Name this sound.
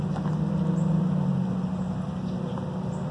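engine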